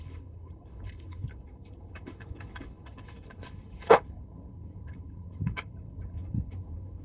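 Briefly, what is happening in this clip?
Scattered small clicks and taps from hands handling a DC barrel plug, solder wire and soldering iron at a workbench.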